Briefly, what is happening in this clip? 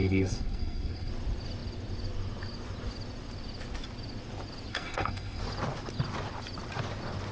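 Steel hand trowel digging and scraping in dry, stony soil, with sharp clicks and scrapes as it strikes stones and glass.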